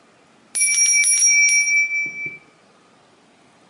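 A small bell struck about five times in quick succession, ringing with a bright high tone that fades away after about two seconds.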